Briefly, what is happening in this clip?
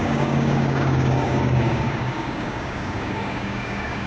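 Street traffic noise with indistinct voices.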